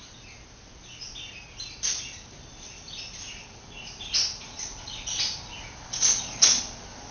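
A Boston terrier sniffing in short, sharp puffs, about five of them, the loudest near the end.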